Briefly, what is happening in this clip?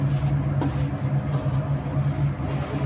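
A steady low mechanical hum, like a motor running, with faint soft rustling as grated radish is mixed with spices by hand in a steel bowl.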